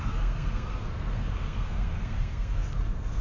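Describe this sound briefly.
A car driving on a rain-wet road, heard from inside the cabin: a steady low road-and-engine rumble with an even tyre hiss over it.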